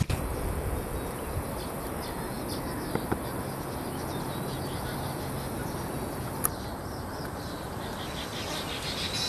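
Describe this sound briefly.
Outdoor swamp ambience: birds chirping now and then over a steady background hiss, with the background changing abruptly a few times.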